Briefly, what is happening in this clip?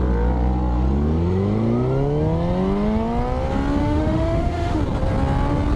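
2001 Suzuki GSX-R1000's inline-four engine pulling away hard.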